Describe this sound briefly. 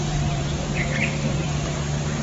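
Outdoor pond-side ambience.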